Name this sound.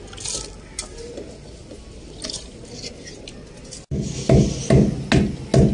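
mortar and pestle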